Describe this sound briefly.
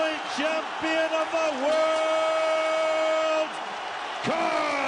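Boxing ring announcer calling out the new champion over the arena PA in a long, drawn-out delivery.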